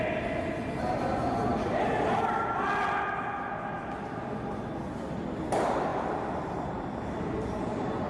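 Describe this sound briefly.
Curlers' voices talking indistinctly across an echoing curling rink.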